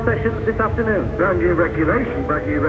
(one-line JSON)
{"title": "Silverstone Circuit, Towcester, UK - WSB 2003... Supersports ... Qualifying ... contd ...", "date": "2003-06-03 14:00:00", "description": "WSB 2003 ... Supersports ... Qualifying ... contd ... one point stereo mic to minidisk ... date correct ... time optional ...", "latitude": "52.07", "longitude": "-1.02", "altitude": "152", "timezone": "Europe/London"}